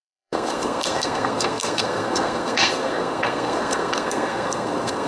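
Pink crystal jelly slime squished and poked by fingers, giving faint scattered clicks and small sticky pops, about one or two a second, over a low hiss. The slime makes little sound when poked.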